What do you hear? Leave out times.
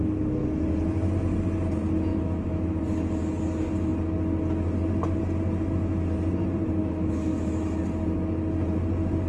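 Ponsse forestry harvester working: a steady diesel engine drone under a constant high hydraulic whine.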